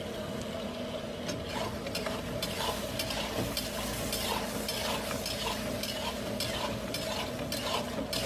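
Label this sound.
frying pan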